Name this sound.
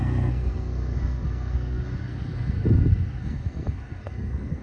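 engine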